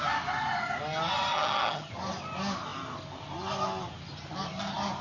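Domestic fowl calling repeatedly in the background, a string of short honking and clucking calls.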